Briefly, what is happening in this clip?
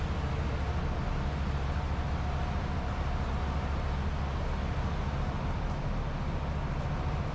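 Scania N230UD double-decker bus under way, heard from inside on the upper deck: its five-cylinder diesel engine runs with a steady low drone over road noise.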